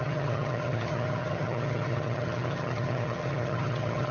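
Wooden spoon stirring chicken curry in a wide pan, with soft scraping and sizzling, over the steady hum of a range hood fan.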